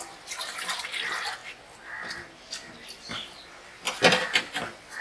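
Clinks and scrapes of steel plates and a steel cup as people eat rice by hand, coming in short irregular bursts, loudest about four seconds in.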